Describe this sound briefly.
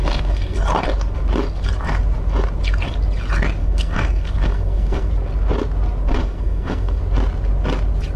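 Freezer frost being crunched and chewed in the mouth, picked up close by a clip-on microphone.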